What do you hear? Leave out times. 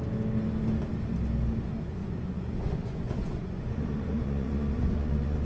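1999 Neoplan N 4411 Centroliner midibus with its Voith automatic gearbox, driving.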